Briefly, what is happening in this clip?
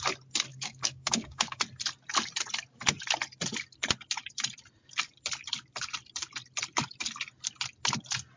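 Freshly caught fish flapping and thrashing in the shallow water in the bottom of a wooden boat.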